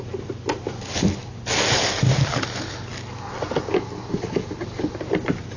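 Scattered clinks and knocks of kitchen utensils and containers being handled on a countertop, with a short rush of noise about two seconds in.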